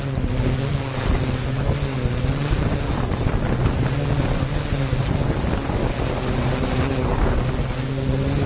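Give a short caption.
Quadcopter drone's motors and propellers humming steadily as it hovers and drifts, heard from its onboard camera, the pitch wavering with throttle, over wind noise on the microphone.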